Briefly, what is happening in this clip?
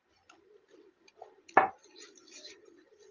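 Close-miked chewing of food, soft and uneven, with small wet mouth clicks.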